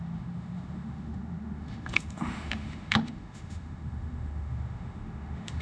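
Light clicks and taps of a screwdriver and the metal parts of an S&S Super E carburetor being handled on the bench: a cluster about two to three seconds in and a couple of faint ones near the end, over a faint steady low hum.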